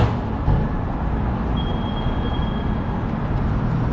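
Low, steady motor-vehicle rumble, with a short sharp hiss right at the start, a thump just under a second in, and a thin high whine for about a second in the middle.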